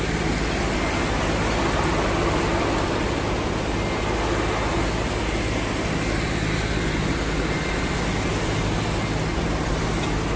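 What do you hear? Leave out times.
Heavy diesel trucks and a road-milling machine running at close range, a steady engine hum over traffic noise.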